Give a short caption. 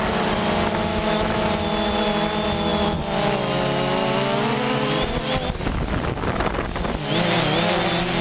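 DJI Phantom 2 quadcopter's motors and propellers buzzing, heard close up from the onboard GoPro, with wind noise on the microphone. The pitch of the motor whine shifts several times as the throttle changes.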